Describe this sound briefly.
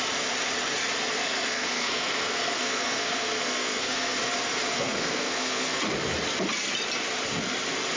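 Stamping press running a progressive deep-drawing die, with a steady machine hum and a few scattered knocks from the press strokes.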